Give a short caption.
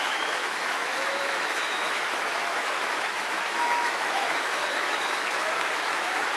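Audience applauding steadily in a hall after a political applause line.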